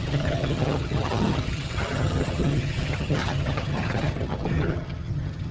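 Wind buffeting the microphone of a chest-mounted GoPro as a mountain bike rolls fast down a dirt trail, with the low rumble of the tyres and frequent rattling knocks from the bike over bumps.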